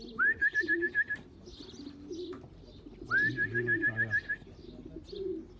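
Racing pigeons cooing at the loft. Twice, a shrill call sounds over them: a rising note that breaks into a quick string of short repeated chirps.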